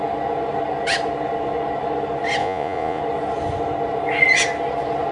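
Newly hatched blue-and-gold macaw chick giving three short, high squeaks, the last one longer and louder, over a steady low hum.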